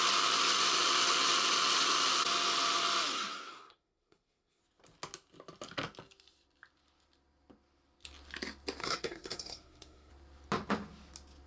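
Countertop blender running steadily at high speed, cutting off about three and a half seconds in and spinning down. Clicks and knocks follow as the glass jar is worked off the motor base and set down on the counter, with a sharp knock about ten and a half seconds in.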